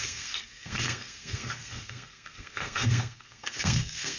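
Packaging handled in a cardboard shipping box: irregular rustling of plastic bubble wrap and bumps of a product carton being lifted out, loudest about three seconds in.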